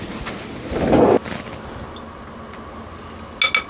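Two quick clinks of a metal ice cream scoop against a glass bowl of frozen maple mousse near the end, after a brief muffled rubbing or sliding sound about a second in.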